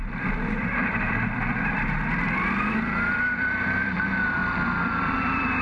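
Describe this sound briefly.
Lola T70 Spyder's V8 racing engine heard onboard, running hard at racing speed.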